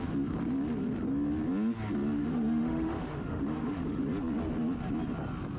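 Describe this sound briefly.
Yamaha YZ250X dirt bike's single-cylinder two-stroke engine revving up and down again and again while it is ridden along a dirt trail, its pitch rising and falling with each throttle change.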